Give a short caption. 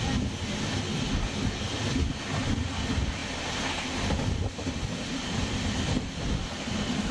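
Passenger train running at speed, a steady rumble with wheels clacking over the rail joints.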